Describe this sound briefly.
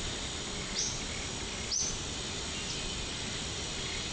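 Forest ambience: insects droning steadily at a high pitch.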